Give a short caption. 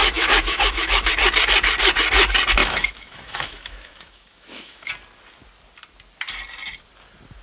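Hand bow saw cutting through a dead fallen log in rapid, steady back-and-forth strokes.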